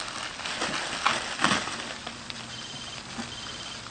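Plastic bubble wrap crinkling as a baby handles it, with a couple of sharp crackles about one and a half seconds in, then quieter rustling.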